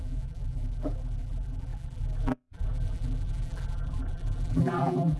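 Steady electrical mains hum on the recording, with a sharp click and a brief dropout about two seconds in.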